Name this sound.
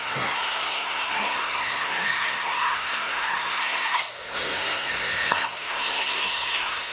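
circular saw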